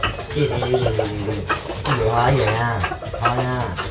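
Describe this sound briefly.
Rooster making a series of low calls.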